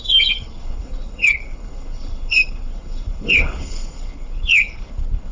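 A small songbird chirping: short, sharp, slightly falling chirps about once a second, with a brief rustle about three and a half seconds in.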